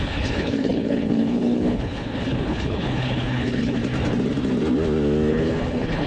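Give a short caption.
2023 KTM 250 TPI Six Days' single-cylinder two-stroke engine running under way, its pitch repeatedly rising and dropping back as the throttle is opened and closed, with steadier stretches between.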